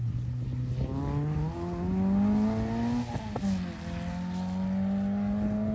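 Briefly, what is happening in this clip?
Rally car engine accelerating hard, its pitch climbing.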